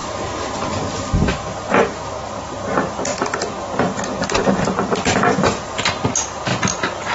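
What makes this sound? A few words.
plastic building toy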